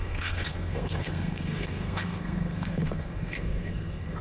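Steady low hum in a car's cabin, with scattered small clicks and rustles of handling as someone moves about inside the car.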